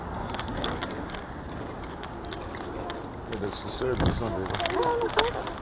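Body-worn camera picking up a person walking, with light clicks and jingles over a low rumble. A voice comes in softly about three seconds in.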